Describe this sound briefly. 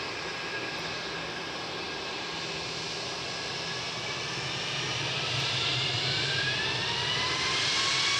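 Airbus A320's IAE V2500-A1 turbofan engines winding up for takeoff.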